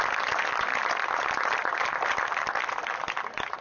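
Crowd applauding with dense, steady clapping that thins and dies away near the end.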